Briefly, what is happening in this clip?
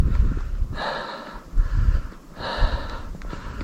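A hiker's faint, rhythmic breathing close to the microphone.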